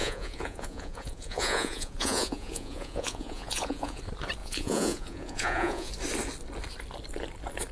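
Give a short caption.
Close-miked eating sounds of a large pan-fried dumpling being bitten and chewed: a steady run of small wet clicks and smacks.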